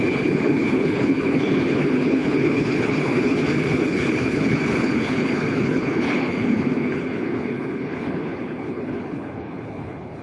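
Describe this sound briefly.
Moskva-2020 metro train pulling out of a station.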